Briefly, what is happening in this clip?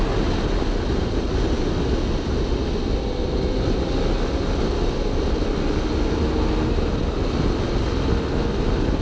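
Wind rushing over a helmet-mounted camera on a moving motorcycle, a steady loud rumble and hiss, with the motorcycle's engine running underneath and its pitch rising faintly a few times.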